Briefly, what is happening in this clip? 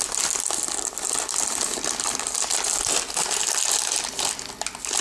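Small plastic parts bags rustling and crinkling as they are rummaged through by hand, with a few sharper clicks.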